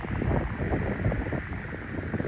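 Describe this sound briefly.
Wind buffeting the microphone outdoors: a low, gusting rumble and rush that rises and falls irregularly.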